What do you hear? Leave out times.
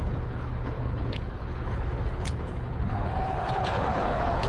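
Tow truck's engine idling steadily while steel tow chains clink and clank against the underlift as they are handled.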